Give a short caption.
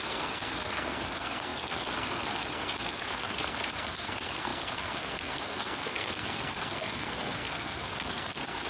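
Steady rain falling: an even hiss.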